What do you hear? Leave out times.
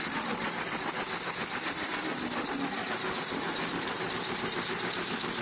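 TYS800 wood shaving machine running while a log is fed into it and cut into shavings: a loud, continuous mechanical noise with a fast, even pulse.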